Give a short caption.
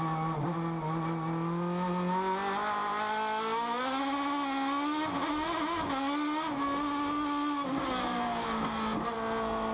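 Súper TC2000 race car's engine heard from inside the cockpit while being driven on track, revs rising and falling through the gears.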